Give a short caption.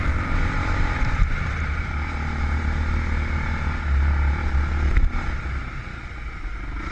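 Off-road motorcycle engine running under load along a dirt lane.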